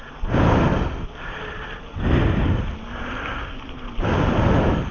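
Wind buffeting the microphone of a handlebar-mounted action camera on a moving e-bike, surging in gusts about once a second, with a faint wavering hum underneath.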